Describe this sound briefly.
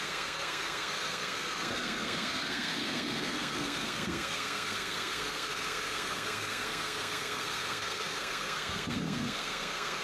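Lego electric motors and gearing of an automated model gantry crane running steadily.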